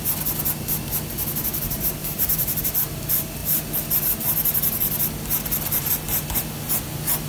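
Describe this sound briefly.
Graphite pencil scratching across paper in many short, quick hatching strokes, faint and irregular, as fur stripes are shaded in.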